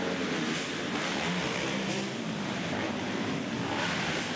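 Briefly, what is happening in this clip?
Several racing quad ATV engines revving hard and easing off, overlapping one another, in an indoor dirt arena.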